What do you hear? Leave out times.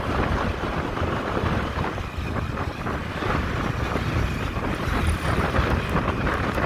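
Wind rushing over the microphone of a moving motorcycle, with road and engine noise under it, steady throughout.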